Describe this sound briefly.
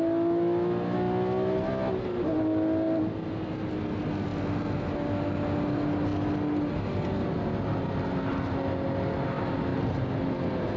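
Porsche 997 GT3 RS's naturally aspirated 3.6-litre flat-six heard from inside the cabin while being driven hard on a race track. The engine note climbs in pitch under throttle and drops sharply at gear changes and lifts for corners, several times over.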